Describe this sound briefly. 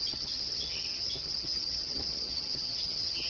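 A steady, high-pitched insect chorus.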